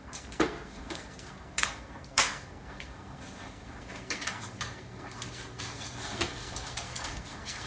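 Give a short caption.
Irregular knocks and taps of crutch tips on a tile floor, mixed with fridge-door and container handling, over a low steady hum.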